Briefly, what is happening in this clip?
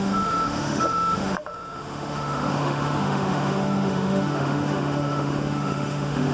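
A concrete mixer truck's diesel engine running steadily while concrete is poured down its chute, with a reversing alarm beeping at an even pace through the first two-thirds.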